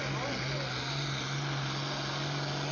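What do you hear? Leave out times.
Two diesel pulling tractors, one after the other, each running hard at high revs under the load of a weight-transfer sled, with a steady engine note.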